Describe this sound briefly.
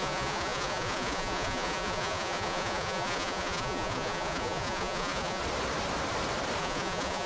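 Heavy rain falling steadily, a dense, even hiss of downpour.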